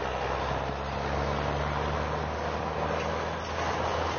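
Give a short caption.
Northwestern Pacific diesel locomotives rolling past at low speed, engines running, with wheels squealing on the rails.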